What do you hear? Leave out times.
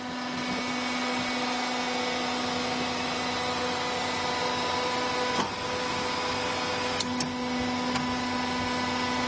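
Sawdust wood block making machine running: a steady motor hum with a few sharp knocks.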